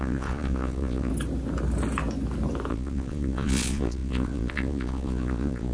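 A domestic cat purring steadily, close up, with scattered small clicks over the purr.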